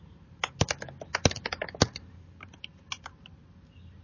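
Typing on a computer keyboard: a quick run of key presses in the first two seconds, then a few scattered keystrokes.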